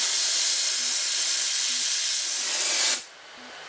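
Oxy-fuel gas torch flame hissing steadily on a Harris automatic torch handle, then cutting off abruptly about three seconds in. The automatic on/off control shuts off the main gas and leaves only the small pilot flame burning.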